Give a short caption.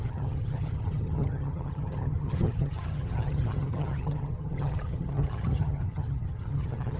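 Wind rushing steadily over the microphone on a sailboat's deck, a deep buffeting rumble, with a few brief knocks or flaps here and there.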